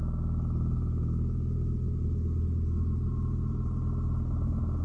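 Fine-silver spinning top spinning on its black glass spinning base, a steady low whirring hum with a fast, even flutter.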